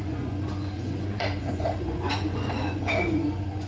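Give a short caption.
Kitchen knife chopping carrot on a wooden cutting board: about five separate knocks of the blade on the board, slow and unevenly spaced, over a steady low hum.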